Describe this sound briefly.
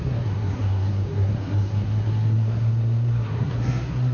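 A steady low rumble, uneven in strength, with a few faint knocks scattered through it.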